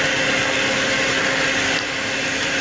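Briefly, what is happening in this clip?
Electric hand mixer running, its beaters whipping cream in a glass bowl.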